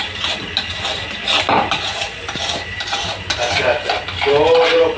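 A spoon stirring and scraping a mixture in a ceramic bowl, with light clinks against the bowl and one sharper clink a little under two seconds in.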